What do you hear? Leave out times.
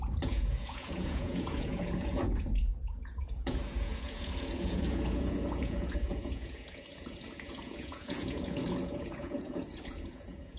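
Water running from a tap into a sink.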